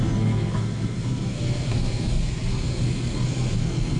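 Cabin noise of a Boeing 777-300ER taxiing, its GE90 engines running at low taxi power: a steady low drone with a strong hum, heard from a seat beside the engine.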